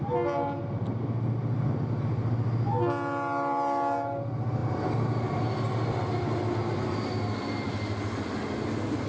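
Diesel freight train locomotive horn sounding two blasts, a short one and then a longer one, followed by the steady rumble and wheel clatter of the freight cars rolling past close by.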